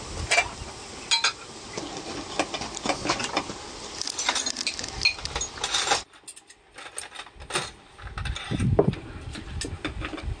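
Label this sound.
spoon and dishes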